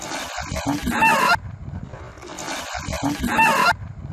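Ice water pouring from a bucket and splashing over a person, ending in a short, high, wavering cry that cuts off suddenly. The same pour and cry play twice in a row.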